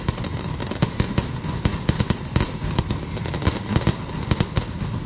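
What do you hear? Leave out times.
Mascletà: gunpowder firecrackers going off in a dense, unbroken rapid string of bangs, with no pause.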